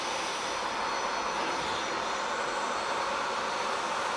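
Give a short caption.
Cordless drill spinning a scrubbing brush on a cloth car seat.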